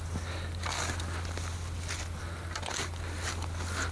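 A spade digging into grassy turf and soil: a scraping crunch about a second in, then a few sharper crunches near three seconds.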